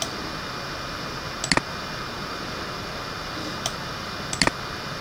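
Computer mouse clicking: two louder clicks about three seconds apart, with a couple of fainter ones, over a faint steady hiss.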